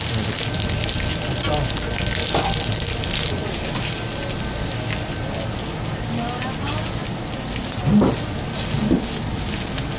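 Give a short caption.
Raw lamb sizzling on a hot Genghis Khan grill pan: a steady spitting hiss with scattered sharp pops of fat.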